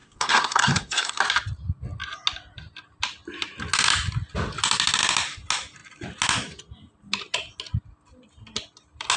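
Ratchet of a piston ring compressor clicking in several quick runs as its band is tightened around a piston.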